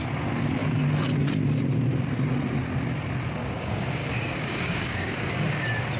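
A motor vehicle running in the background, its low rumble swelling about half a second in and then easing off, with a few faint clicks over it. The whole sound drops away abruptly near the end.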